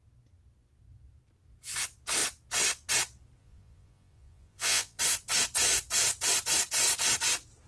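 Aerosol carburetor cleaner sprayed in short hissing bursts into a carburetor jet, flushing the passage clean. There are four quick squirts, then after a pause a rapid run of about ten more.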